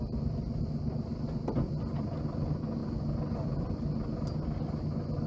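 Sailing yacht's inboard diesel engine running steadily at low revs while manoeuvring to moor, with a single knock about one and a half seconds in.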